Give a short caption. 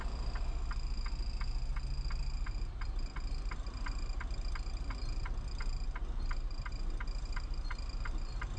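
Truck engine running at low speed, heard from inside the cab.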